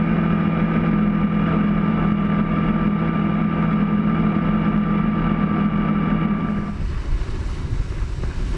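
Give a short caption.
Ski boat's inboard engine running steadily at towing speed, a steady hum with overtones over the wash of the wake.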